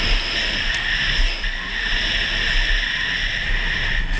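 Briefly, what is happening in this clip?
Stand-up jet ski engine running hard with water spray and wind noise.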